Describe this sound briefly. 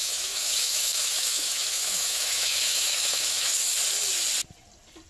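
Pieces of fish coated in turmeric and salt sizzling in hot oil in an iron kadai, turned now and then with a steel spatula.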